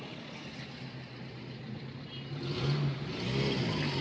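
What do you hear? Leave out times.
A motor vehicle's engine passes close by.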